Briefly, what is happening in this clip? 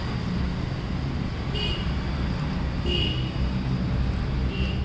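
Steady low rumble of outdoor background noise, with a few faint, short high-pitched notes.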